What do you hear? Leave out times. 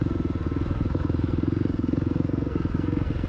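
Dirt bike engine running at a fairly steady pitch while being ridden, with scattered light knocks and rattles.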